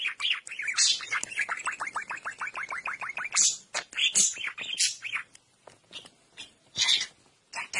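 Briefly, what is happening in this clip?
Budgerigar warbling and chattering.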